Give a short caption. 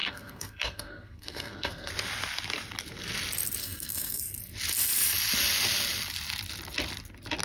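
Small plastic packets of diamond-painting drills being handled: crinkling and tearing, with scattered sharp clicks.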